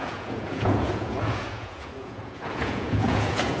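Bare feet shuffling and stepping on a canvas ring floor during sparring, with a few dull thuds. The sound comes in two stretches, about a second in and again near the end.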